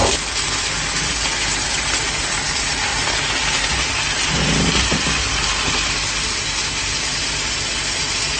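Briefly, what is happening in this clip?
Food sizzling in hot oil in a nonstick frying pan, with occasional short knocks of a wooden spatula stirring.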